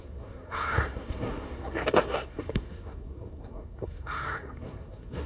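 A crow cawing twice, a few seconds apart, each a short harsh call. Between the caws comes a brief sharp smacking mouth noise from eating.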